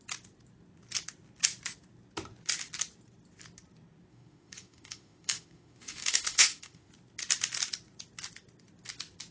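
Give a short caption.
A 3x3 speedcube being turned one-handed: quick runs of clacking plastic turns, broken by short pauses.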